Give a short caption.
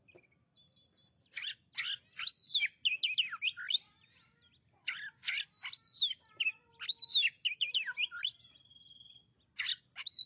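Oriental magpie-robin singing in bursts.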